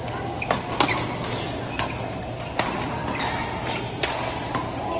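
Badminton rackets striking a shuttlecock, several sharp hits at uneven intervals in a large echoing hall, over a steady background hum and murmur.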